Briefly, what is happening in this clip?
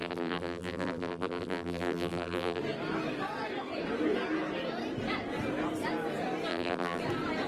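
Background chatter of many people talking at once in a large, echoing hall, steady throughout.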